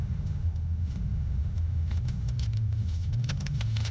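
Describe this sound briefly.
A loud, steady low rumble.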